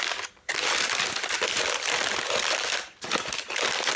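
Thin white wrapping crinkling and rustling loudly as it is crumpled and pulled open by hand, with two short pauses, about half a second in and after three seconds.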